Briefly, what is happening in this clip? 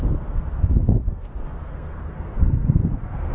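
A man retching and heaving, several low guttural heaves at uneven intervals, over a steady low rumble.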